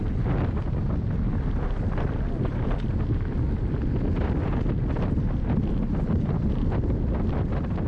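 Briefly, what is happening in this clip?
Electric mountain bike ridden at speed over rough ground: steady wind rumble on the camera microphone with many short knocks and rattles from the bike.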